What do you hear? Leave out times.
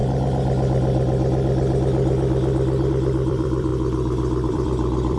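Cold start of a Dodge Challenger SRT Hellcat Redeye's supercharged 6.2-litre Hemi V8, heard at the rear exhausts.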